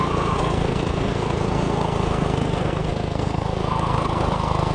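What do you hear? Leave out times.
Small go-kart engine running steadily under load.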